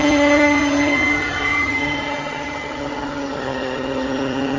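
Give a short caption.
Electric motor and propeller of an FMS Maule 1500 mm RC plane in flight: a steady whine that fades as the plane moves off.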